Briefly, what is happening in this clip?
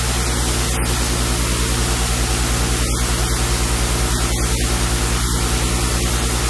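Steady loud hiss over a low electrical hum at about 50 Hz with its overtones, unchanging throughout: electrical noise on the audio track, with no speech coming through.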